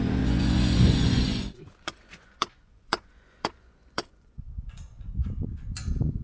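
A motor runs with a steady hum whose pitch dips and recovers, then cuts off abruptly about two seconds in. Five sharp, evenly spaced knocks follow, about half a second apart, and then a faint low rumble of wind on the microphone.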